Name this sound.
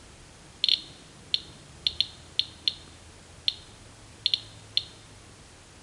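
Geiger counter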